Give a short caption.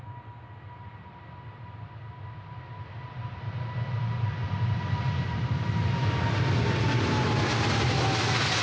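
Boeing 777-200ER's GE90 jet engines at takeoff power as the airliner climbs out past.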